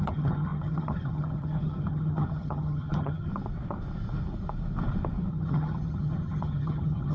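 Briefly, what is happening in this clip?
Heritage train running along the line: a steady low rumble with scattered clicks and knocks from the running gear, and wind on the microphone.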